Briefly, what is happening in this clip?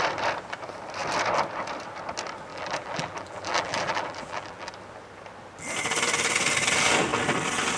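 Irregular rattling and knocking from the sail kart as it is handled.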